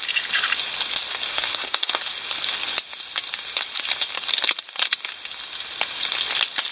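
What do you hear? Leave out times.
Eggs being cracked on the rim of a plastic bowl and stirred with a metal spoon: irregular sharp clicks and taps.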